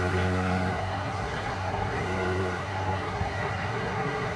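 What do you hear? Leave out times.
Kubota combine harvester's diesel engine running steadily.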